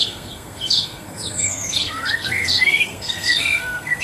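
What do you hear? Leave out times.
Juvenile European goldfinches chirping and twittering at a feeder.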